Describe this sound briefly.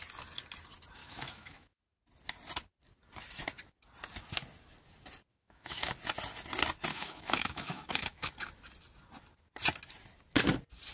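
Crumpled brown packing paper crinkling and rustling as it is handled, smoothed and folded, in irregular bursts with a few short pauses.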